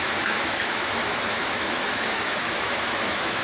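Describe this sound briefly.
Steady even hiss.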